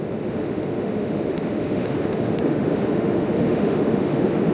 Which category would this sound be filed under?
Soundscapes > Nature